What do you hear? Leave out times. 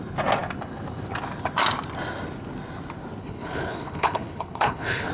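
Light clinks, knocks and rustles of small household objects being handled: a china teacup and an octagonal plastic box with its lid.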